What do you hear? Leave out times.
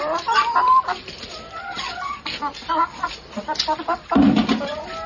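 A flock of domestic hens clucking, several calls overlapping.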